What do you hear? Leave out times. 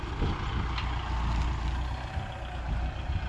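Diesel engines of a tractor grab loader and an E-taen farm truck running steadily in a low rumble while sugarcane is loaded.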